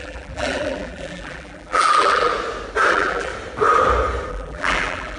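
A man breathing hard in sharp, forceful breaths, about one a second, from the exertion of a long set of jumping burpees. The second breath is the loudest.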